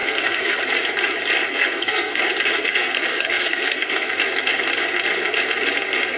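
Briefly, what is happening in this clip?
Audience applauding steadily and unbroken, played back through a screen's speaker.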